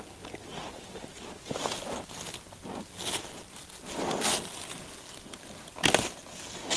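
Black bear foraging in the forest-floor litter: irregular rustling and crackling of dry leaves, needles and twigs as it noses through the ground and shifts its paws, with one sharp crack about six seconds in.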